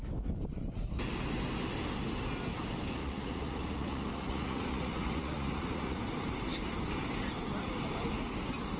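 Steady rushing noise of the Sharda River's water pouring through the barrage gates, starting abruptly about a second in after a brief low rumble.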